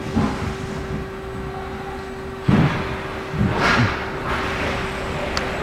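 Palletizer machinery running with a steady hum, broken by a sharp clunk about two and a half seconds in and further knocks and scraping soon after, as a layer of cases is swept across the layer head.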